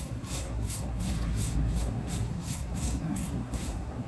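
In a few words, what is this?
razor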